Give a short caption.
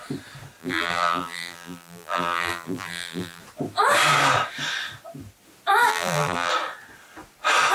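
A couple's rhythmic gasping breaths and moans during sex.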